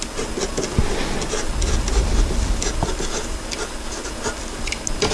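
A pen writing on paper: faint, irregular scratching strokes as a word is written out.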